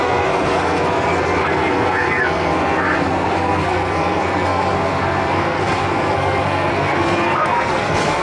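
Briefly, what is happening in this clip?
Bus interior while driving: the engine and the road noise run steadily, with a low hum and a few held whining tones, and voices are faintly heard in the background.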